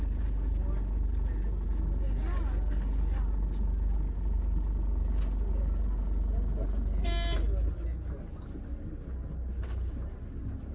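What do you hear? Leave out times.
Double-decker bus running in city traffic, heard from the top deck as a loud, steady low rumble.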